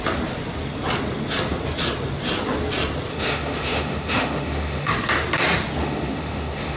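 Fabric scissors snipping through folded knit fabric, about one cut a second. A little past the middle come two sharper clacks, the second the loudest, then the fabric rubs and rustles as it is handled.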